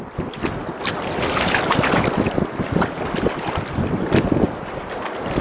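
Wind buffeting the microphone over choppy sea, with water slapping and splashing against a small boat's hull and irregular knocks and splashes as a hooked bass is drawn alongside and lifted in.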